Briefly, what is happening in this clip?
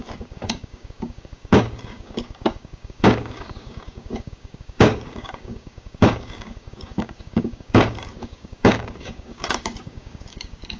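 Randall Model 28 knife chopping into hard beech wood.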